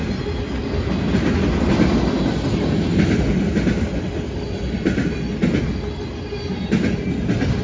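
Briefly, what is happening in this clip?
Freight train of flatcars loaded with military vehicles rolling past: a steady rumble of steel wheels on the rails, with repeated clacks as the wheels cross the rail joints.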